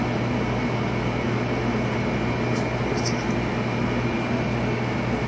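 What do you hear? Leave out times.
Hurricane laser cutter running while it works a sheet of clear acrylic: a steady mechanical hum with a low drone.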